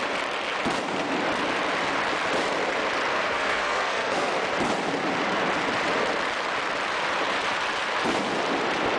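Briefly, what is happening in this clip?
Firecrackers and fireworks going off continuously in many places at once: a dense, unbroken crackle of pops and bangs.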